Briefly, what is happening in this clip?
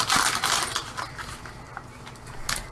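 Foil wrapper of a trading-card pack crinkling and tearing as it is opened.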